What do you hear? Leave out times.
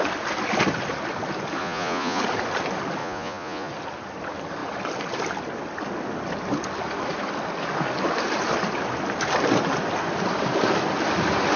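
Sea surf washing in.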